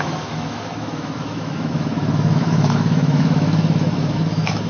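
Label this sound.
engine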